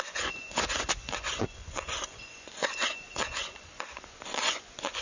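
Kitchen knife chopping spring onions on a wooden cutting board: sharp, uneven chops, about two or three a second.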